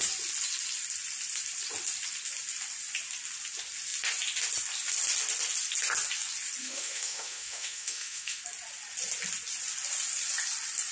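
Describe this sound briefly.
Eggplant slices frying in hot oil in a frying pan.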